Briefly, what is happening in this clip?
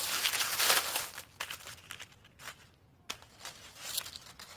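Dry fallen oak leaves being crunched and shuffled through underfoot.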